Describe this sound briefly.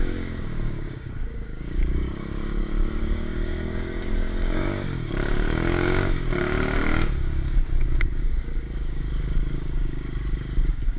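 A 125cc single-cylinder pit bike engine being ridden hard, revving up and falling back over and over as the throttle is opened and closed.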